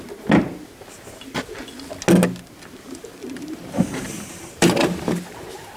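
Feral pigeons cooing, with three sharp knocks about a half, two and a half and four and a half seconds in.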